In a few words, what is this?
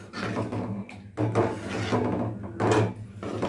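ladle stirring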